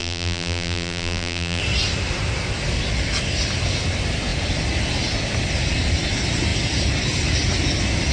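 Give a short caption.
Steady outdoor noise of rain falling on an open umbrella: an even hiss with a constant low rumble underneath and a few faint ticks.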